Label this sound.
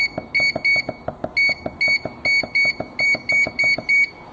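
dishwasher beeper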